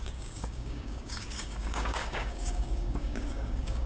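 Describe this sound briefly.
Pages of a glossy magazine being turned and smoothed by hand: faint paper rustles and light ticks.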